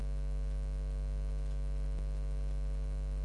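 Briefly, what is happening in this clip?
Steady electrical mains hum, a low buzz with many overtones, with a few faint clicks.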